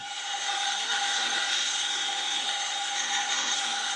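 Firefighting helicopter heard from aboard: a steady, high turbine-and-gearbox whine over rushing noise, unchanging throughout.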